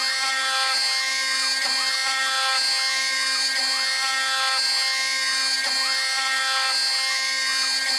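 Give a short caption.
CNC router spindle milling aluminium with a small end mill, conventional milling at 0.03 in (0.76 mm) depth of cut, over a wide hiss that is likely the air blast clearing chips.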